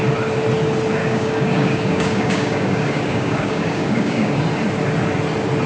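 Steady roar of a glassblowing workshop's large industrial drum fans and glass furnace running, with a constant hum throughout.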